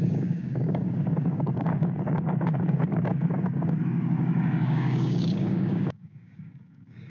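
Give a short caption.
Wind buffeting a handheld phone's microphone while cycling along a road: a loud, steady low rumble with crackling gusts.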